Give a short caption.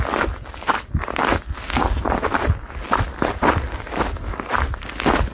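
A walker's footsteps crunching on a loose gravel trail at a steady pace, with a low rumble beneath the steps.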